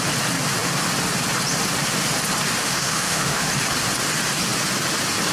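Steady outdoor forest ambience: an even hiss, with a small bird's short, high, rising chirps repeating every second or two.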